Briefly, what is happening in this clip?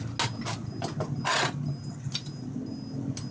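Scattered metal clicks and clunks, with a short scrape, from a homemade belt sander's spring-loaded tension arm and belt being handled with the grinder switched off.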